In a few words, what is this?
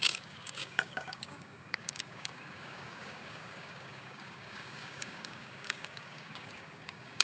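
hammer and chisel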